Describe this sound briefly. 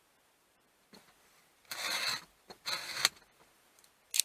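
Cleaning an old chainsaw: a single click.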